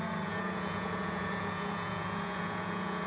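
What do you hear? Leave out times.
DJI Phantom quadcopter's electric motors and propellers buzzing steadily in flight, picked up by the GoPro mounted on the drone, the pitch wavering slightly.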